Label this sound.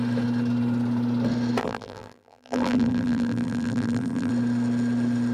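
drill press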